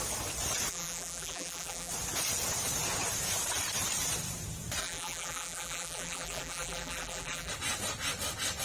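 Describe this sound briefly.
Hand saw cutting through green bamboo culms with quick back-and-forth strokes.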